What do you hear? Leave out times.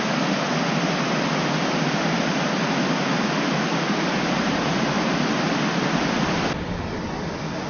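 Steady rushing of flowing river water and cascades.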